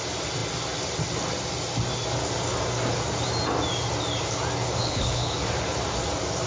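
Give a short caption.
Bathroom sink tap running in a steady rush, under a low steady hum.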